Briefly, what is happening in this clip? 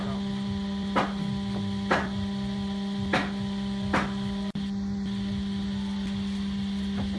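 Wooden bed slats being set down on the bed frame's rails.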